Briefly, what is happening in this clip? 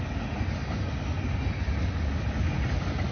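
A freight train of empty rock hoppers and gondolas rolling past on the rails with a heavy rumble.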